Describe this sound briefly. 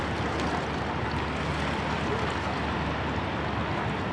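Steady rumble of wind on the microphone and river water, with the low drone of an inland motor barge passing on the river.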